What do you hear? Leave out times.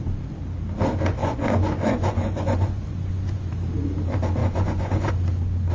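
Graphite pencil sketching on a canvas board.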